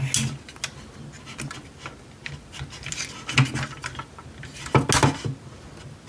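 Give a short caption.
Small clicks, rubbing and snaps of a transforming robot action figure's parts as they are shifted and tabbed into place by hand.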